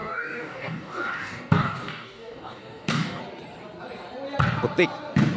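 A ball struck hard by bare feet on a concrete court, four sharp kicks about a second or more apart, with spectators calling and shouting in between.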